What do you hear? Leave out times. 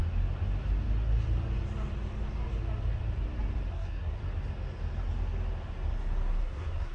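Interior of a double-decker bus on the move, heard from the upper deck: a continuous low engine and road rumble that swells and eases a little as the bus drives on.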